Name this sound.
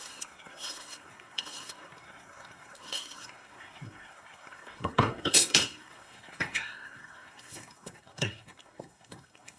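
spoon and pan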